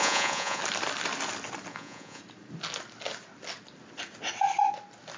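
A plastic instant-noodle packet crinkling as it is shaken, then dry instant noodles crunching as they are eaten, with two short whimpering cries near the end.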